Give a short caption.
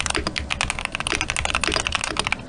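Fast touch-typing on a mechanical keyboard fitted with GMK White on Black ABS double-shot keycaps.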